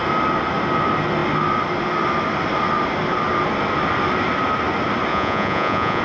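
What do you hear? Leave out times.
Airbus A350-900 airliner climbing away after takeoff, its Rolls-Royce Trent XWB turbofans heard as a steady, distant jet rumble with a hiss.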